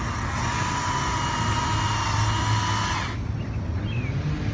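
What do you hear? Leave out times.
Small electric drive motors and plastic gearboxes of toy RC crawlers whining as they climb, the pitch wavering with the load.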